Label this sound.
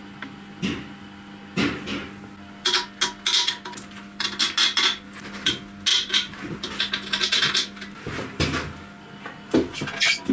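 metal parts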